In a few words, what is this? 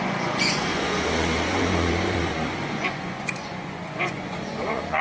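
myna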